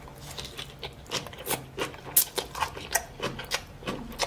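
Close-up crunchy chewing of a mouthful of shredded cabbage slaw, an irregular run of crisp crunches, about three or four a second.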